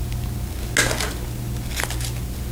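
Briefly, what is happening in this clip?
Hand-held wire cutters snipping through the wired stems of artificial leather fern.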